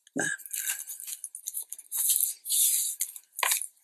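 Paper and card being handled and slid on the album page: two short, high scratchy rustles about two and three seconds in, with a few light taps and clicks around them.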